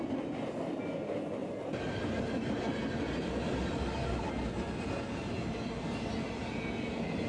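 A freight train rolling past close by: a loud, steady rumble and rattle of wheels on rail with some clickety-clack. The sound changes abruptly about one and a half seconds in from one passing train to another, and cuts off suddenly near the end.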